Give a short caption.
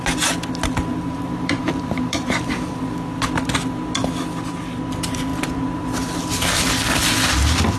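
Food prep on a wooden cutting board: scattered knife and hand taps.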